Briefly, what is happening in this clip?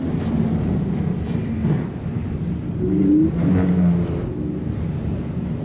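Toyota 86's flat-four engine heard from inside the cabin, revving up and dropping back again and again as the car accelerates and shifts through the gears, over steady road noise.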